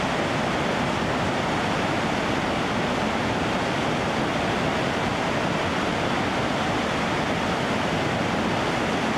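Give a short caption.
The Merced River rushing through the rapids at Happy Isles, heard close as a steady, loud, unbroken wash of whitewater.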